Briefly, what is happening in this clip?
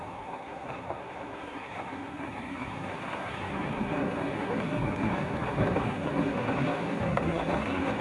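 1955 Chevrolet Bel Air driving slowly up a gravel driveway, its engine running and tyres crunching on the gravel.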